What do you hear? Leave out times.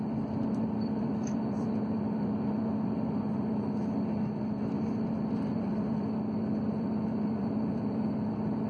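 Train running across a steel bridge, heard from inside the carriage: the diesel multiple unit's engine and transmission give a steady droning hum, with faint clicks.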